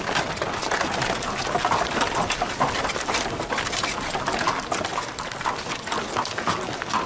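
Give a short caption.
Dense, irregular clatter of many quick clops and knocks.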